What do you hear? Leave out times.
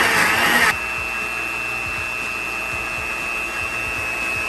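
Electric countertop blender switched on, its motor running steadily as it purées chunks of pear, onion and garlic into a marinade.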